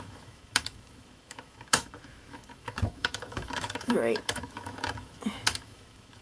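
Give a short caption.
Irregular clicks, taps and clatter of plastic cutting plates, a shim and a metal die being handled and fed through a die-cutting machine.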